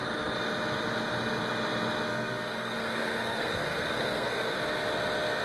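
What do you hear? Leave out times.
Boat travel lift's engine running steadily, with a steady whine over it, as the lift drives and turns while carrying a sailboat in its slings.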